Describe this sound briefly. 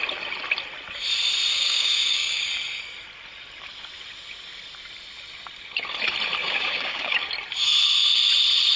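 A scuba diver breathing through a regulator underwater.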